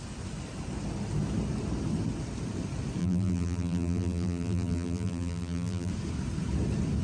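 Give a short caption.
Thunder rumbling and rolling in long low swells.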